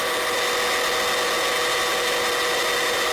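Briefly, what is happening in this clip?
Helicopter turbine engine and rotor running steadily, a loud even drone with a constant high whine made of several steady tones.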